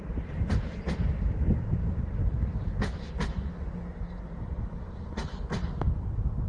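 PESA Dart electric multiple unit passing, a steady low rumble of wheels on rail with sharp wheel clicks in pairs about every two seconds.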